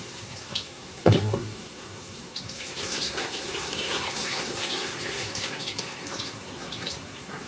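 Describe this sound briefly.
Hot oil sizzling and crackling steadily in an iron kadai as small rice-flour bonda batter balls deep-fry.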